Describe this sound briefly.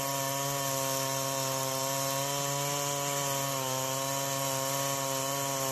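Stihl MS660 two-stroke chainsaw running at full throttle while ripping lengthwise through a pecan log in a Norwood PortaMill PM14 chainsaw mill, its engine pitch dipping briefly a few times as the cut loads it.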